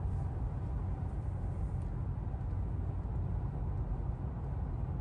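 Steady road and tyre rumble heard inside a car's cabin while it cruises at highway speed.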